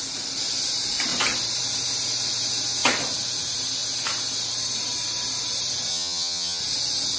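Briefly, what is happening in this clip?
The machine-room equipment of a 1920s Otis elevator, its electric motors and traction machine, running with a steady high hiss over a low hum. A few faint clicks come through now and then.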